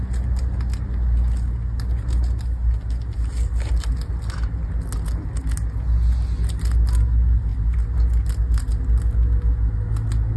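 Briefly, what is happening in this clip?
Pet rats nibbling at treats and moving about the cage: many quick, crisp clicks and rustles over a steady low hum.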